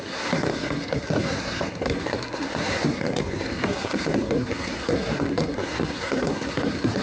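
Fireworks display: a rapid, irregular string of bangs and crackles from shells bursting overhead, with no let-up.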